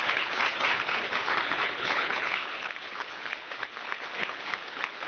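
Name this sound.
applause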